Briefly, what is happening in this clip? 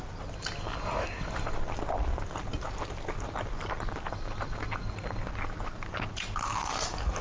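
Close-up eating sounds of rice, dal and curry eaten by hand: fingers mixing the wet rice, chewing and lip smacks.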